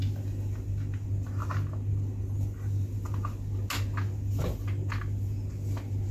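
Scattered small clicks and taps from handling the plastic hinge cover and a hex key on a Cougar Armor One X gaming chair during assembly, the sharpest about 3.5 and 4.5 seconds in, over a steady low hum.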